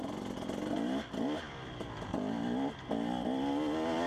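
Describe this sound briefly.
KTM 300 EXC Six Days' two-stroke single-cylinder dirt bike engine under way, revving up in several rising pulls, each broken by a short cut in the sound.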